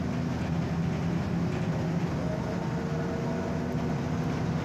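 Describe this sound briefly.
MAN Lion's Classic city bus heard from inside the passenger cabin while under way: the MAN E2876 CNG engine runs with a steady hum, and the ZF Ecomat six-speed automatic gearbox whines in faint rising tones as the bus pulls away and gathers speed.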